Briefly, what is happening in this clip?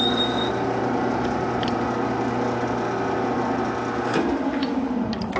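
Metal lathe running while a boring bar takes a light cut inside a steel DOM tube held in a four-jaw chuck: a steady machine sound with a high whine.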